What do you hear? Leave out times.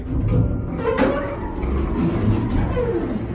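Otis hydraulic elevator coming to a stop.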